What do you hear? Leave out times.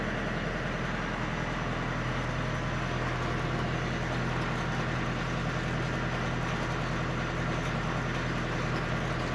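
Tractor engine running steadily with the PTO engaged, driving a shaft and belt that spin a steel winch drum. It makes a constant hum that does not change in speed.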